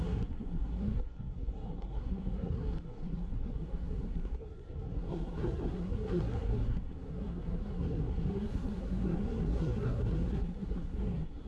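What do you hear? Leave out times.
Freight cars of a long manifest train (open hoppers, covered hoppers and boxcars) rolling past close by: a steady rumble and clatter of steel wheels on the rails.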